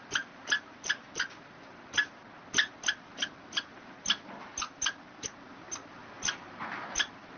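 Squirrel giving a long run of short, sharp high chirps, about two a second at uneven spacing, over a faint steady hiss.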